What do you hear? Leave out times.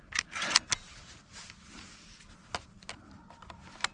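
Handling noise close to the microphone: clothing and gear rustling with a string of sharp clicks and taps.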